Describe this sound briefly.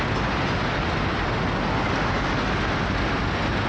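Steady city street traffic: cars and trucks driving along a multi-lane road, with tyre and engine noise.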